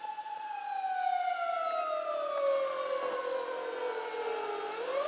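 Japanese police patrol car siren wailing: one slow falling tone over about five seconds that turns and rises again near the end.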